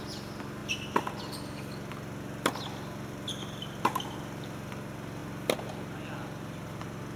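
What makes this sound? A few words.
tennis racket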